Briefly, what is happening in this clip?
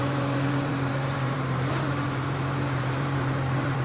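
Diesel engine of a Tigercat 234 knuckleboom log loader running steadily at an even pitch as it loads logs onto a trailer.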